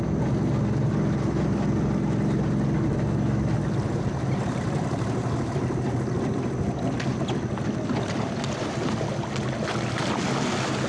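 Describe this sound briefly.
Boat's outboard motor running steadily, with wind noise on the microphone and water rushing past.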